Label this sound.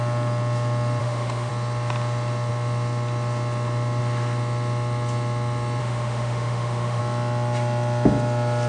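hum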